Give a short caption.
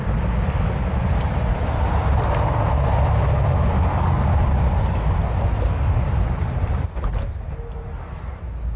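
Road traffic passing.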